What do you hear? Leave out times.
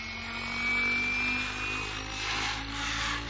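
XLPower Specter V2 electric RC helicopter spooling up on its Egodrift 4530 brushless motor: a whine that rises steadily in pitch as the rotor head comes up to speed.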